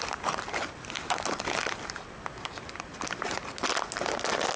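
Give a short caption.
Thin clear plastic wrapper bag crinkling and rustling as it is handled and pulled off a small toy.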